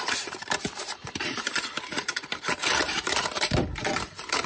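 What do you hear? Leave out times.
Cardboard packaging being handled and opened by hand: a sleeve sliding off a small box and its folded inner tray pulled open, giving irregular scraping, rustling and small clicks, with crinkling clear plastic.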